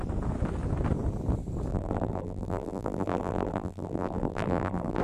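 Wind buffeting the microphone outdoors: a loud, gusty rumble that rises and falls, with a few brief knocks.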